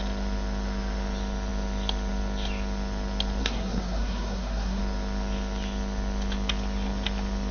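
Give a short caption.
Steady electrical mains hum with many overtones, with scattered computer keyboard and mouse clicks now and then.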